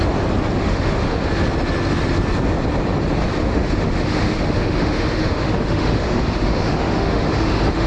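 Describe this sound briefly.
Motorcycle running steadily at road speed.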